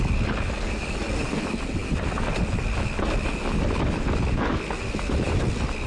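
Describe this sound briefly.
Mountain bike running fast down a dirt singletrack: wind rushing over the camera microphone, tyres rolling on dirt, and frequent short rattles and knocks as the bike hits bumps, with a steady high hum over it.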